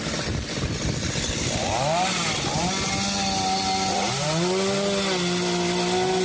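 Gas chainsaw revved up to full speed about two seconds in and cutting through a tree limb. Its engine note holds high and dips several times as the chain bites into the wood.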